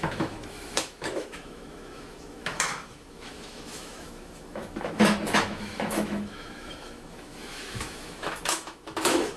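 Scattered light knocks and clicks of kitchen handling: a plastic margarine tub being set down on a plastic cutting board near the start, then occasional clatter of utensils and containers, with a few louder knocks about halfway through and near the end.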